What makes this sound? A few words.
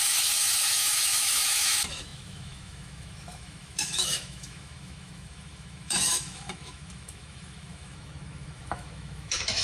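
frying meat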